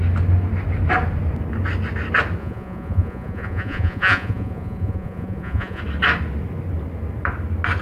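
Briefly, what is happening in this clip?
Kitchen knife slicing squid into rings on a plastic cutting board.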